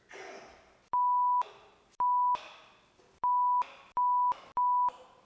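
A steady 1 kHz censor bleep that cuts in and out about six times, masking a boy's shouted swearing. Short bursts of his angry yelling, echoing in the room, come through between the bleeps.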